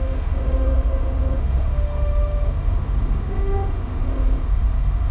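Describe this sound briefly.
Inside a moving car: a steady low engine and road rumble.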